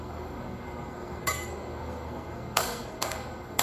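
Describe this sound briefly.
A metal spoon clinks against a serving tray as chopped salad vegetables are tossed.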